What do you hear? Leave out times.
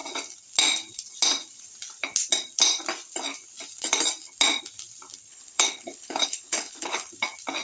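Spatula scraping and knocking against a metal pan in quick, irregular strokes while stirring sliced onions and garlic cloves frying in oil, over a faint steady sizzle.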